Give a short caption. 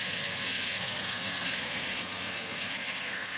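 Freight train rolling past close by.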